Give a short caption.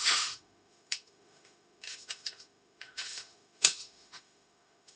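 Small handling sounds.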